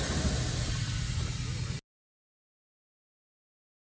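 Aftermarket air suspension on a 2010 Mercedes-Benz C63 AMG dumping air from its bags to lower the car: a loud, steady hiss that stops abruptly about two seconds in.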